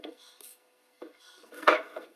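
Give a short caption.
Small clicks, taps and light knocks from gluing up a wooden frame: a plastic wood-glue bottle being squeezed and handled while the glue is spread on the tenons with a thin wooden stick.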